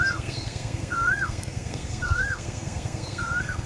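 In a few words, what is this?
bird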